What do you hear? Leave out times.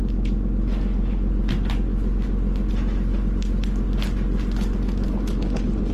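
A fishing boat's engine runs with a steady deep hum. Irregular sharp slaps and knocks are heard throughout as hooked skipjack tuna are flung from the poles onto the wet steel deck.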